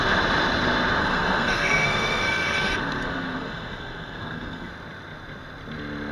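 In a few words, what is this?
motorcycle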